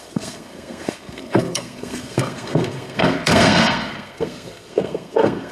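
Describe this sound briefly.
Scattered metal knocks and thunks as a person opens the door and climbs into the steel cab of a homemade compact loader.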